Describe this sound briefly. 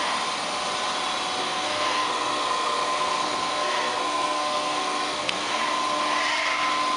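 Okuma LC20 CNC turning lathe running with its spindle and chuck turning.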